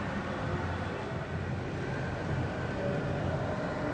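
Steady background rumble and hum, with a faint, indistinct murmur of voices.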